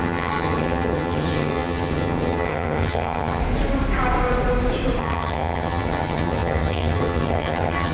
Songshan Airport Station, Taipei City - MRT stations
9 November, 12:31